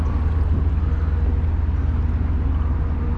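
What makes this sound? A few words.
engine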